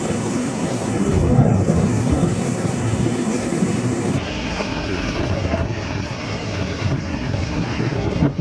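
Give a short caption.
Strong storm wind and heavy rain, with gusts buffeting the phone's microphone in a dense, steady rushing noise.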